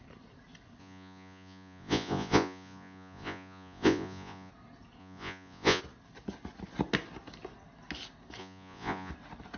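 A cat batting and pawing at a cardboard shoebox, giving irregular sharp taps and knocks on the cardboard that start about one and a half seconds in, after near silence.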